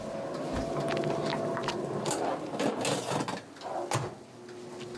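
Air fryer running with a steady whirr, then several sharp clicks and knocks from about halfway through as its basket is handled.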